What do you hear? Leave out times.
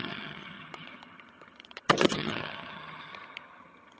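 M4 carbines firing single shots: about ten sharp cracks at irregular spacing, some in quick pairs, each ringing out in a long echo.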